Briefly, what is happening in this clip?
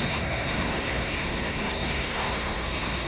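Freight train of rail tank cars rolling past close by: a continuous rumble and clatter of steel wheels on the rails.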